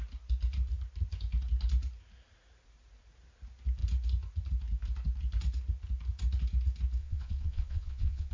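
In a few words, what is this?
keyboard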